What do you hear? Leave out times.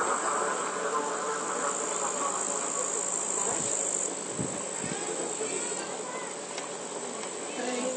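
Insects chirring in summer grass.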